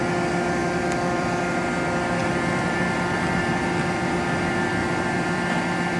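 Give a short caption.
Okuma Multus B400-W multitasking CNC lathe running a program under power: a steady machine hum with several steady whining tones from its spindle and axis drives, unchanging throughout.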